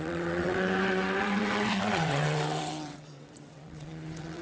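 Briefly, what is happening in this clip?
A rear-engined Škoda Estelle rally car's four-cylinder engine driven hard on gravel.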